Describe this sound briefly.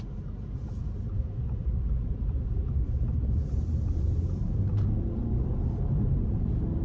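Cabin noise of a 2023 Audi Q5's 2.0-litre turbocharged four-cylinder as the SUV accelerates from a standstill: a low engine and road rumble that grows steadily louder as speed builds.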